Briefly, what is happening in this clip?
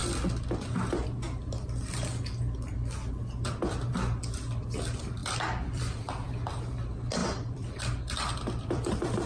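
Light, irregular clicks and knocks of a spoon against a soup bowl while eating.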